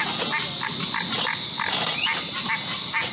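A chorus of frogs calling, short croaks repeating about three times a second, over a steady high insect drone.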